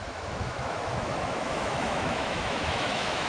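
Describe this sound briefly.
Sea surf.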